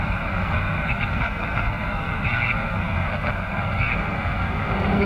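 Steady television static: a dense hiss with a rumble beneath it and faint brief blips now and then. Near the end a low droning tone comes in under it.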